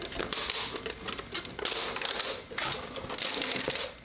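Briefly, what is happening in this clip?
3D-printed support material being snapped and peeled away from inside a printed plastic mask.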